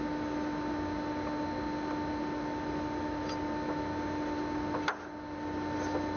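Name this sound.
machine hum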